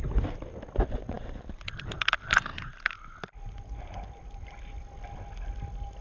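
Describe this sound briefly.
Water sound picked up underwater by an action camera in its waterproof housing: a low rumble throughout.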